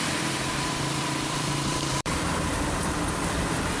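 A vehicle engine running with a steady low hum; about halfway through it cuts abruptly to the steady rumble of engine and road noise heard from inside a moving van.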